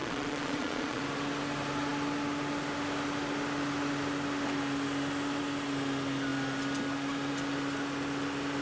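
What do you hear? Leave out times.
Kobelco tracked excavator's diesel engine running steadily under load as the machine drives across the culvert, a constant drone with one steady humming tone.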